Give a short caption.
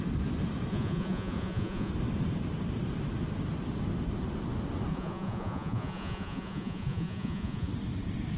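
Wind noise on the microphone, a steady low rumble, over the hiss of surf washing up on the sand.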